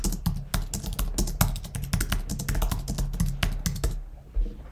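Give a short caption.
Typing on a computer keyboard.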